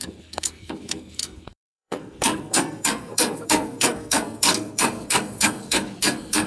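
Light irregular clicking and tapping, then after a momentary break a hammer striking in steady rapid blows, about four a second.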